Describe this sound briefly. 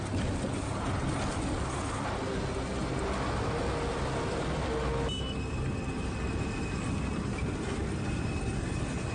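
Engines of armoured military vehicles, including an eight-wheeled armoured personnel carrier, running as they drive.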